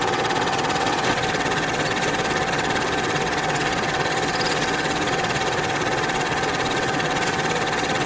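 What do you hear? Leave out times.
Cine film projector running: the steady mechanical whirr of its motor and film transport, with a constant tone.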